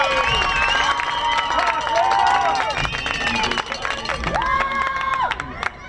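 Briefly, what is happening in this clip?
Crowd cheering and shouting at a goal, many high-pitched voices overlapping in long calls that glide downward.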